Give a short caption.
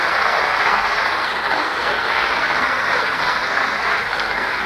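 Audience applauding steadily, heard through a boom-box cassette recording with little treble.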